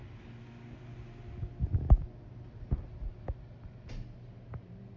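A steady low hum with several dull thumps and knocks on top of it, the loudest about two seconds in.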